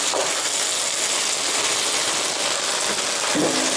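Fresh wide rice noodles and bacon frying in a wok with a steady sizzle, a wooden spatula scraping and turning them against the pan.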